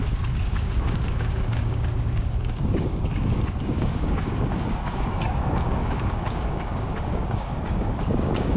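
Running footsteps on pavement, a quick, even cadence of shoe strikes, with wind rumbling on the microphone.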